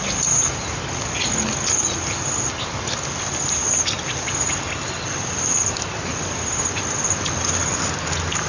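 A high-pitched insect trill repeats about once half a second in short rattling phrases, over faint clicks and rustles of fingers picking apart grilled catfish on a banana leaf.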